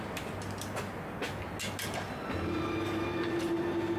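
Ratchet on a long extension clicking unevenly, a few clicks at a time, as the ARP main-stud nuts on a forged RB26 block are run down gently and gradually before torquing. A steady hum comes in a little past halfway.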